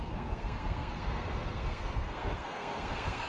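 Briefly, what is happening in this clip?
A twin-engine jet airliner's turbofan engines at takeoff thrust as it rolls, lifts off and climbs away: a loud, continuous rumble.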